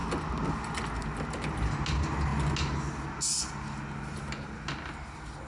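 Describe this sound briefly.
Metal doorknob and deadbolt rattling and clicking as they are wiped with a towel, with cloth rubbing.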